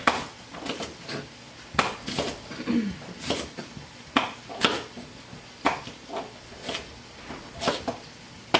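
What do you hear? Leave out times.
Knives chopping carrots and a peeled root vegetable on plastic cutting boards.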